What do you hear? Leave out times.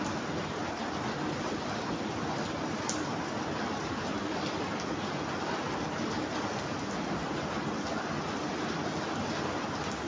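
Steady rain falling on wet concrete paving and puddles.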